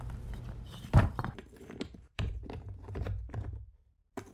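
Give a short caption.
A blade and fingers scraping and digging modelling clay out of a silicone mould: scattered soft scrapes, crumbles and clicks.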